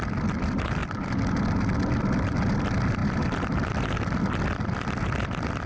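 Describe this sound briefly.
Wind rushing over an action camera's microphone, mixed with the rumble of mountain bike tyres rolling fast down a dirt road. The noise is loud and steady.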